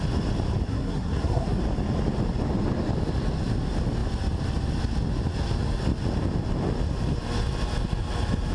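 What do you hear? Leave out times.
MBK 51 moped's small two-stroke single-cylinder engine ticking over quietly.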